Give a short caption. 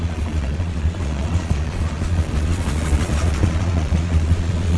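Freight train of tank cars and a covered hopper rolling past close by: a steady rumble of steel wheels on rail with scattered clacking.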